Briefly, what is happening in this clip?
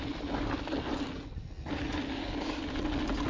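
Mountain bike rolling fast down a dirt and gravel trail: rushing wind on the camera and tyre noise.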